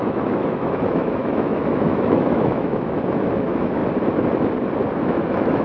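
Steady wind rush over a helmet-mounted camera on a moving motorcycle, with engine and road noise underneath.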